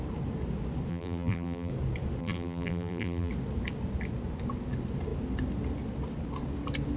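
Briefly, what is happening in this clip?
Virginia opossum eating dry food from a bowl: scattered sharp crunches and clicks of chewing over a steady low rumbling background noise.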